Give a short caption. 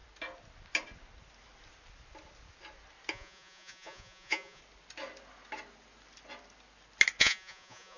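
Metal grill tongs clicking and scraping against a cast-iron pan as chicken breast fillets are turned.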